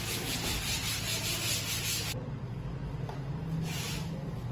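Chalkboard duster wiped rapidly back and forth across a green chalkboard, erasing chalk writing. The rubbing strokes stop a little over two seconds in, and there is one more short wipe near the end.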